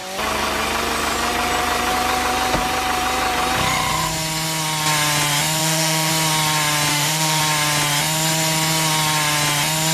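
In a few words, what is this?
circular saw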